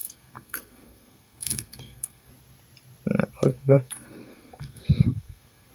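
Small plastic construction-toy parts clicking and clattering lightly as a hand sorts through a loose pile. A few louder, low-pitched sounds come in the middle.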